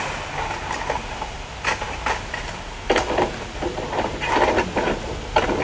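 VCR playback sounds: a sudden burst of noise that fades over about a second, then a run of irregular clunks and clicks of the tape mechanism with hiss as the machine goes from stop to play.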